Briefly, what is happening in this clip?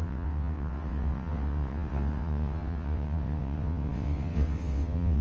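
Steady low rumble of a running vehicle engine, with a constant low hum.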